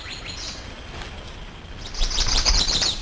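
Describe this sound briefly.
Wild songbirds singing in a forest.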